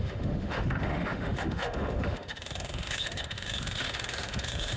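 Wind rumbling on the microphone, with splashing and sharp metal clanks as an aluminium tinny is hooked onto its boat trailer. From about halfway, a dense run of rapid clicking as the trailer's hand winch is cranked to pull the boat up.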